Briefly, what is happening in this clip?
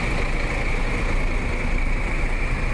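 Idling diesel engines of queued intercity buses: a steady, loud low rumble with a constant high hiss over it.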